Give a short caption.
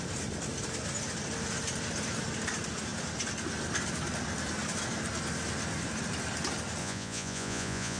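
Watermelon harvester's conveyor machinery running, a steady mechanical noise with a faint steady hum.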